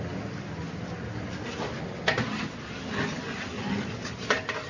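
Cooking utensils and bones knocking against steel pots, with a few sharp clinks about two seconds in and again about four seconds in, over a steady low rumble.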